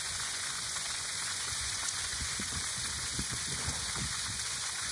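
Splash-pad fountain jets spraying and water falling onto wet concrete: a steady, rain-like hiss. A low rumble swells underneath around the middle.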